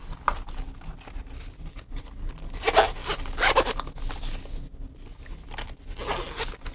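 Zipper on a hard-shell travel case being pulled closed around the case in several short rasping pulls, with light handling of the case between them.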